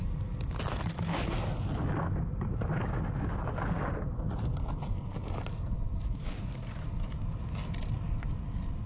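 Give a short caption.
Pickup plow truck driving, with a steady low engine and road rumble and scattered sharp clicks and knocks.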